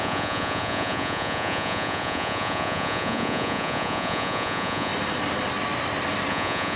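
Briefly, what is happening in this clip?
FTPEG 1000 compound bubble film machine running: a steady mechanical hum with a constant high-pitched whine over it.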